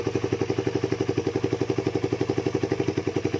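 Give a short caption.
Honda CB150R single-cylinder motorcycle engine idling steadily through a very long homemade exhaust pipe made of old cans.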